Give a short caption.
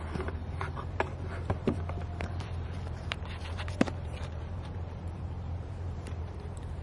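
Camera handling noise as a camera is set down and positioned: scattered scrapes and knocks.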